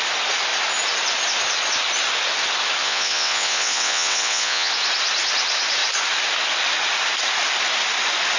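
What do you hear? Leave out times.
Water of a small waterfall and a rocky Highland burn rushing steadily over stones.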